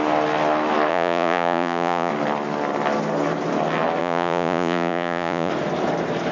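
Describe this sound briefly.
North American Harvard trainers' Pratt & Whitney R-1340 Wasp radial engines and propellers droning overhead in formation.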